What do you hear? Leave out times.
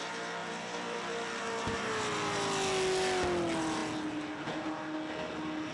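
Holden VR Commodore ute's engine held at high revs during a burnout, over the hiss of spinning tyres.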